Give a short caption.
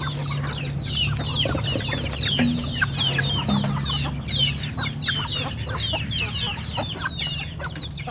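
A flock of chickens calling continuously, many short high calls overlapping one another.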